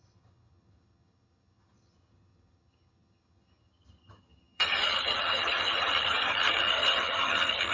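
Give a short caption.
A handheld electric power cutter cutting a large porcelain floor tile.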